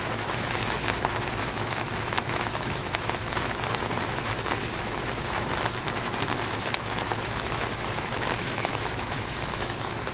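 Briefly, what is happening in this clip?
Steady pattering of rain on a surface, an even hiss full of fine ticks.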